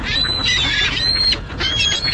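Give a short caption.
A flock of mallards and Canada geese calling together.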